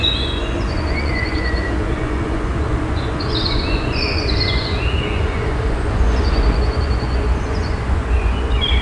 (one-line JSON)
{"title": "Südostviertel, Essen, Deutschland - essen, goebenstr 24, private garden", "date": "2014-04-09 06:15:00", "description": "A second recording, some minutes later - traffic increase\nEine zweite Aufnahme einige Minuten später. Sukzessive Zunahme des Verkehrs.\nProjekt - Stadtklang//: Hörorte - topographic field recordings and social ambiences", "latitude": "51.45", "longitude": "7.03", "altitude": "105", "timezone": "Europe/Berlin"}